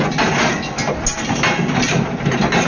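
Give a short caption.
Irregular clattering, knocking and scraping, as pigs are handled in a metal livestock weighing cage.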